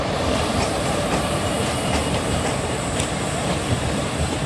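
Passenger train running along the tracks at a distance: a steady rolling rumble with faint clicks of wheels over rail joints.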